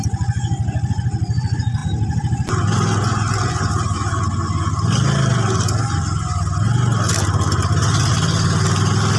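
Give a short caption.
Motorcycle engine running while riding along a street; its low steady hum rises and falls with the throttle a few times, with a few sharp clicks.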